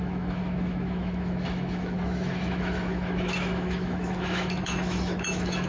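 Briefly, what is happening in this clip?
Metal spoon clinking now and then against a ceramic soup cup as miso soup is spooned up and sipped, over a steady low hum.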